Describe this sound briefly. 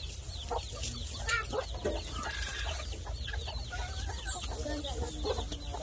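A flock of free-range native chickens clucking, many short calls from several birds overlapping.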